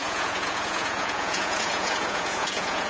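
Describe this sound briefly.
Tractor-mounted reaper binder cutting wheat: a loud, steady mechanical clatter from the cutter bar and binding mechanism over the tractor engine running, with no pauses.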